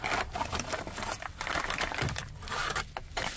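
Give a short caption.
Plastic bubble wrap crinkling and rustling as it is handled and pulled about.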